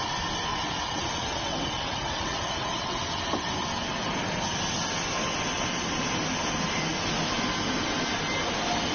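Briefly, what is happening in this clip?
Large vertical band saw running steadily and cutting a timber log, with a steady high-pitched tone above the sawing noise.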